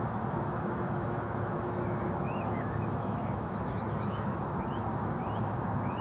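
Steady low outdoor rumble, with faint, short rising bird chirps, several of them, through the middle.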